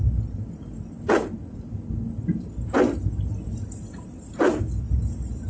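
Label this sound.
windscreen wiper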